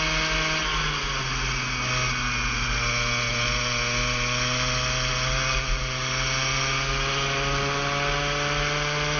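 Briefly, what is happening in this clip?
Go-kart engine running under throttle, its pitch climbing steadily along the straights and dropping sharply as the kart slows for corners.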